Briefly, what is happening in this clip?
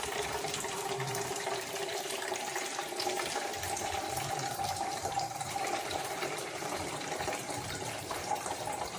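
Juice poured in a thin stream from a plastic cup into a small bottle.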